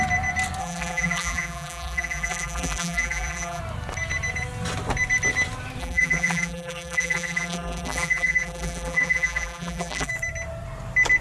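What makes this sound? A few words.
warning chime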